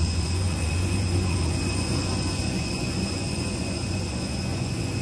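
Steady drone of a parked jet airliner at the gate, a low hum with a thin, steady high whine over it, heard through the jet bridge glass.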